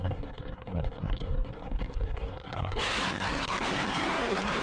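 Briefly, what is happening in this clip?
Dashcam audio of a car on a wet road.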